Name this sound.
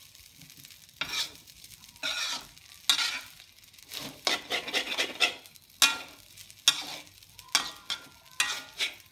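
wok spatula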